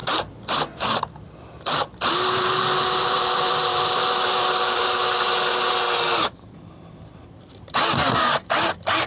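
Cordless drill running against the wall as a mounting bracket is screwed on. It starts with four quick trigger pulls, then runs at a steady whine for about four seconds and stops suddenly. Near the end come another longer burst and several quick pulls.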